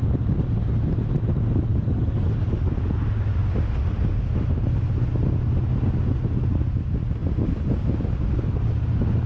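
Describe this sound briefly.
Steady drone of a vehicle on the move: a constant low engine and road hum with rushing wind and tyre noise, unchanging throughout.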